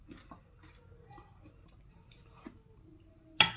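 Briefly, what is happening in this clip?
Light, scattered clinks and knocks of dishes and cutlery in a kitchen.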